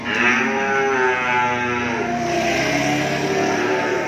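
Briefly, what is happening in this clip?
Cattle lowing.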